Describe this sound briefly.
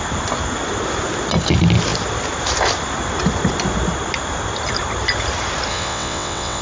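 Acid solution (aqua regia) trickling and dripping as it is poured into a filter funnel over a glass beaker, a soft steady hiss. A few sharp knocks of glassware come in between.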